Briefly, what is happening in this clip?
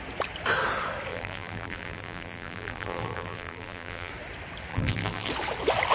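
Water splashing as a swimmer does breaststroke in a river.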